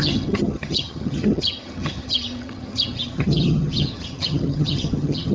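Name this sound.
bird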